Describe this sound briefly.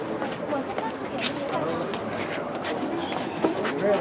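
Indistinct chatter of several people talking, with scattered light clicks and taps.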